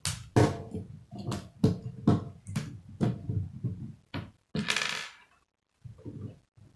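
Plastic K'nex pieces clicking and clattering against each other and the wooden tabletop as the model car is set down and its parts handled: a string of sharp clicks and knocks, the loudest about half a second in, with a short rattle around four and a half seconds in.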